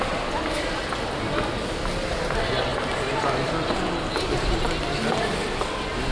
essen, rathaus gallery, west
inside the rathaus gallery on the west side of the building. A shopping zone in this area more focused on fast food restaurants.
In der Rathaus Galerie auf der West Seite des Gebäudes. Eine Einkaufszone die auf dieser Seite mehre Fast Food Restaurants konzentriert.
Projekt - Stadtklang//: Hörorte - topographic field recordings and social ambiences
Essen, Germany, 8 June 2011, ~23:00